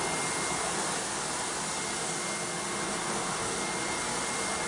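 A single-disc rotary floor buffer runs over a hardwood floor together with a backpack vacuum drawing its dust, making a steady rushing noise with a thin high whine. The buffer is screening the old finish to scuff up the top layer for a recoat.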